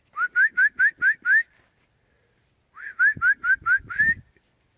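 A person whistling to call dogs: two runs of quick, rising whistle notes, about five a second, six in the first run and seven in the second, which ends on a slightly longer note.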